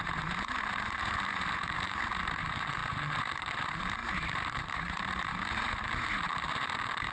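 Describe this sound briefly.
Yamaha Banshee ATV's two-stroke twin engine running under way.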